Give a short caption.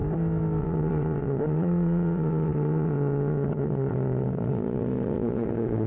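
Yamaha MT-09's inline three-cylinder engine, breathing through a Yoshimura R55 slip-on exhaust, running under way at steady cruising revs with gentle rises and falls in pitch.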